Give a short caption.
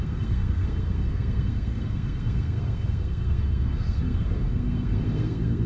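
Steady low rumble of wind and road noise while riding an electric scooter through slow traffic.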